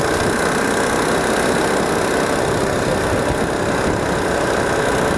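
Mini ATV's Predator 212 single-cylinder four-stroke engine running steadily while riding, at an even pitch and level.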